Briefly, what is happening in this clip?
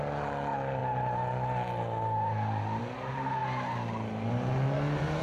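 Classic Mini's small four-cylinder engine revving hard, its pitch climbing and dropping back again and again as the throttle is opened and lifted. The tyres squeal through the hard cornering.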